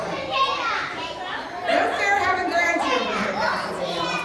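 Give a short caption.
A group of children's voices chattering and calling out over one another.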